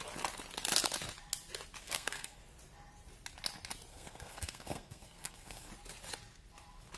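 Brown paper package being torn open and rummaged by hand, paper and the packets inside crinkling and rustling, loudest about a second in, then softer rustles and small clicks.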